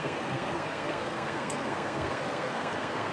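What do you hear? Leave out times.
Steady rush of a fast mountain stream tumbling over rocks.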